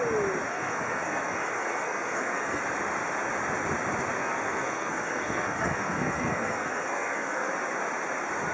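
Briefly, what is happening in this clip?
Wind blowing over a compact camera's built-in microphone: a steady rushing hiss with small gusts.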